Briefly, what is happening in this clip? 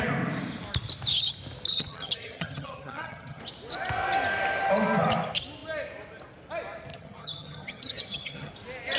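A basketball being dribbled on a hardwood court during live game play, with players' and spectators' voices in the gym.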